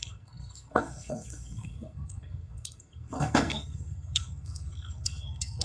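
Wet, squishy chewing and mouth sounds of eating saucy lontong sayur and fried noodles, with a metal spoon clicking and scraping against the bowl. Sharper knocks come about half a second in and again around three seconds in, over a steady low hum.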